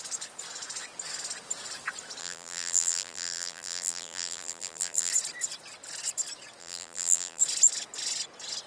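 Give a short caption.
Eurasian blackbird nestlings begging for food: a few short high calls.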